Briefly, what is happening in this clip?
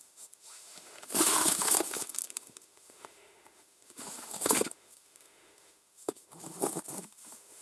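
Gloved hands handling and shifting chunks of quartz: irregular scrapes and crunches of rock against rock and dry leaf litter.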